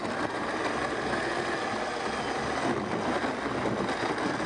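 Countertop blender running at high speed, steady and even, puréeing roasted bell peppers, mushrooms and almonds in hot chicken stock into a thick soup.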